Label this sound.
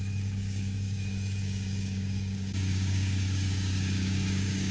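tractor engine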